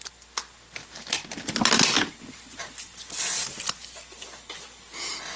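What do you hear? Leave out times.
Paper and patterned tape strips being handled, rubbed and cut with scissors: irregular rustles and scrapes with scissor snips.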